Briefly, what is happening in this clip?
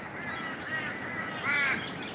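Several wild birds calling, crows cawing among them, over a steady low background hiss.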